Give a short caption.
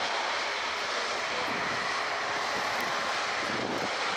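Jet engines of an Airbus A340-600, its four turbofans, running as the airliner rolls out on the runway after landing and slows onto the taxiway. The noise is steady, with a whine that wavers slightly in pitch.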